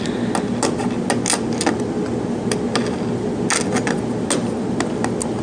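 Metal tweezers setting small lock pins into the slots of a plastic pin tray, making a string of light, irregular clicks and taps.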